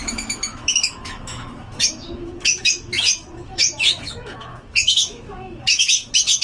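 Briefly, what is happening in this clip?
A cage of lovebirds chirping: many short, shrill chirps coming in quick flurries, with brief lulls between them.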